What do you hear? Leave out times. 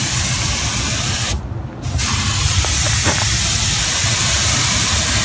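Gravity-feed spray gun on a compressed-air hose hissing as it sprays red automotive paint, switching on and off with the trigger: two short blips.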